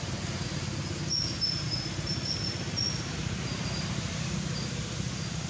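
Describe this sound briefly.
Steady low outdoor rumble.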